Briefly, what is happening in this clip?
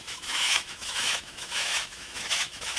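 Paper towel rubbed quickly back and forth over a model brick wall panel, wiping grey joint-compound mortar off the face of the bricks.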